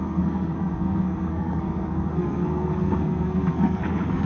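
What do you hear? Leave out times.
Tata Hitachi crawler excavator's diesel engine running steadily under load, its pitch shifting slightly now and then as the arm works. Scattered knocks and scrapes of the steel bucket on rock and stones.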